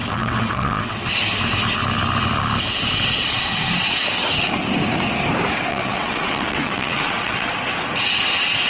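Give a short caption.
Tyre and wind noise of a road bike rolling on asphalt, heard from a camera mounted on the bike. There are two stretches of rear freehub ticking as the rider coasts.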